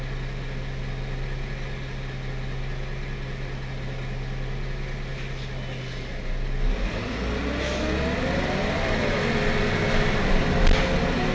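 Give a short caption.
Heuliez Access'Bus GX 127 city bus engine idling steadily.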